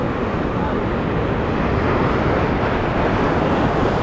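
Rough sea surf breaking on a sandy beach, a steady rushing noise, with wind buffeting the microphone.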